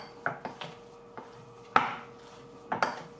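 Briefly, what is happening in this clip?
Metal utensil clinking and scraping against the wires of a balloon whisk and a glass mixing bowl while thick, rather dry muffin batter is worked by hand: a string of irregular sharp clinks with short ringing.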